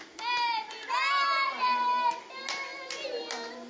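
Voices singing, a child's among them, punctuated by sharp hand claps, three of them in quick succession near the end.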